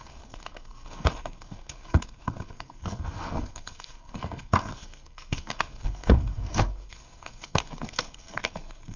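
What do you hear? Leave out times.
Thick blocks of purple reformed gym chalk crushed and crumbled by hand into a plastic tub: a continuous run of dry crunches and crackles as chunks snap and powder falls.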